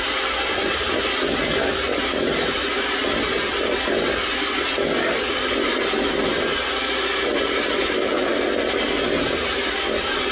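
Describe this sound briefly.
Electric mixer starting abruptly and running steadily while it mixes shortbread cookie dough. Its sound swells and dips as the beaters work through the mix.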